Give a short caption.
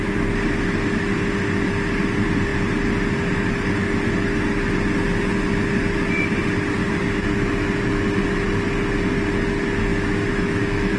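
Steady mechanical hum of a fan motor, with one constant tone over an even noise and no change in level.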